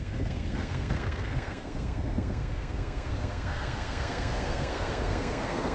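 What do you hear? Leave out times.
Wind buffeting the microphone of a camera on a fast-moving mountain bike, with the tyres rumbling over a dirt trail.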